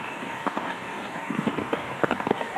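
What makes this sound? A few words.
voices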